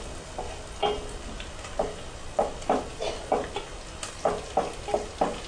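A spatula scraping and stirring through a tadka of onion, dried red chillies, garlic and cumin frying in ghee in an aluminium pot. Quick repeated scrapes, nearly three a second, over a faint sizzle of the hot ghee.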